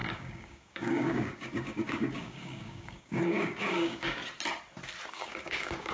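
The back of a spoon rubbed firmly back and forth along the folded edge of a plastic-mesh zipper file bag on a wooden table, a scraping rub in repeated strokes that presses in a crease. Near the end the stiff plastic bag crinkles and clicks as it is lifted.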